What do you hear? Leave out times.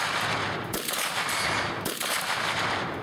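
KelTec PMR-30 pistol firing .22 Magnum (.22 WMR) rounds in slow, aimed fire.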